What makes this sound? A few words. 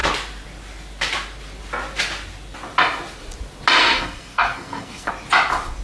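kitchen clatter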